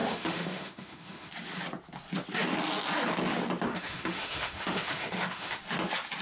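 Zipper on a nylon backpack pouch being pulled open in short raspy runs, with a pause in the middle, along with rustling of the bag's fabric under the hands.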